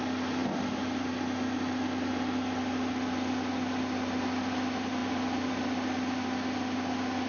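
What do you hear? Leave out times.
Diesel engines of a Volvo PF6110 tracked asphalt paver and a dump truck running steadily together, a constant loud drone with a strong steady hum.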